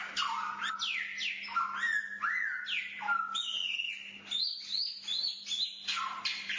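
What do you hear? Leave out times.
Samyong (golden whistler) singing continuously: a rapid, varied stream of sweeping, mostly falling whistled notes and harsher chattering calls, over a faint steady low hum.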